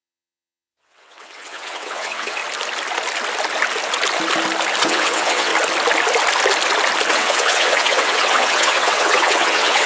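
Running water, a steady rushing that fades in about half a second in and grows louder over the next few seconds.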